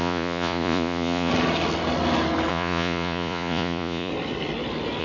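Small single-engine propeller airplane flying low overhead, its engine drone stepping up in pitch about a second in and falling back around three seconds in as it passes, over a steady rushing noise.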